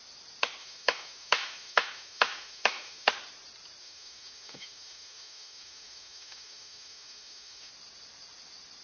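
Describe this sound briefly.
Cleaver blade chopping into a wooden branch.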